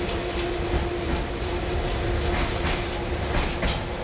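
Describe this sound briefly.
Tatra T4D tram and B4D trailer running along the rails, heard from inside through the rear window: a steady rumble and hum with irregular clacks of the wheels over the track.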